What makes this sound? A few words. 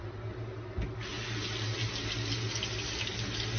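water tap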